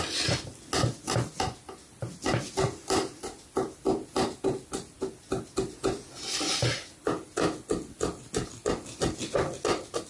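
Knife cutting through a baked round açma bread, its sawing strokes giving a quick series of faint, crisp clicks and crackles from the crust, about three to four a second.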